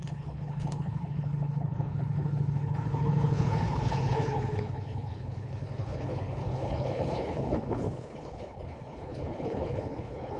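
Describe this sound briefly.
Freight train passing close by.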